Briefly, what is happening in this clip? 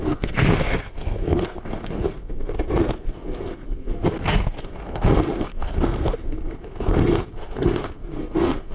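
Close-miked biting and chewing of a brittle white block: a dense, continuous run of sharp crunches.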